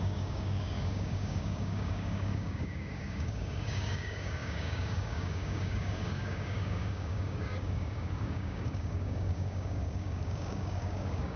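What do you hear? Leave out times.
Auto-rickshaw ride through city traffic: the auto's engine running steadily under road and wind noise, with short horn toots from traffic several times.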